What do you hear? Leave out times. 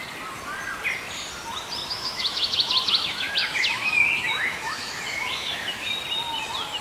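A chorus of small birds chirping and singing together: many short rising chirps overlapping.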